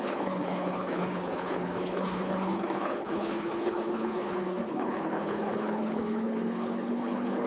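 Honda CR-X EE8's 1.6-litre VTEC four-cylinder engine heard from inside the cabin, pulling hard under acceleration. Its pitch holds steady, dips briefly about four and a half seconds in, then climbs steadily, and the sound fades out at the very end.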